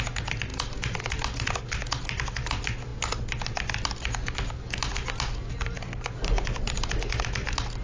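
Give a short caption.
Typing on a Cooler Master SK630 low-profile mechanical keyboard with Cherry MX Low Profile Red linear switches: a fast, steady run of keystroke clicks.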